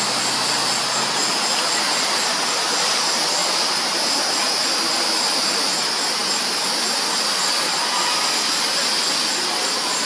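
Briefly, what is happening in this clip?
Insects chirring steadily in a high, evenly pulsed trill.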